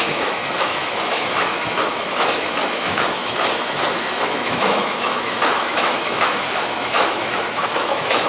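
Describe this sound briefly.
Horse walking on the dirt footing of an indoor arena, its hoofbeats falling in a steady, even rhythm.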